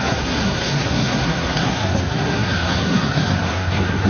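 Manchester Metrolink tram (Bombardier M5000) passing close on street track: a steady rumble of wheels and running gear, with a thin high whine and a few light clicks.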